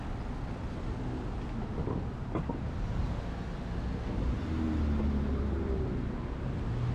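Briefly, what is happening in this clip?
City road traffic: cars and a truck driving past.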